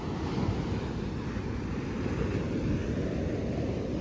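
Ocean surf breaking on a sandy beach: a steady, low rush of waves from a rough sea.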